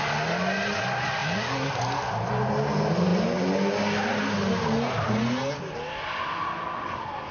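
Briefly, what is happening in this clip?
Drift cars sliding in tandem: high-revving engines rise and fall in pitch again and again while the rear tyres squeal and skid.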